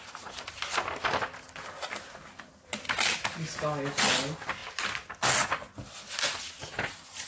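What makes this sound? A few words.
paper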